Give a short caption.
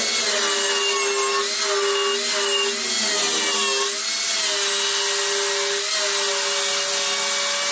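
Angle grinder with a flap disc running continuously, sanding down welds on stainless steel: a steady motor whine under a rasping grind whose higher tones waver as the disc works the metal.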